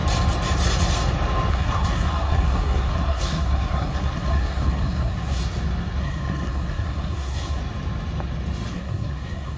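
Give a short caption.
Two-section 2TE10MK diesel locomotive running light.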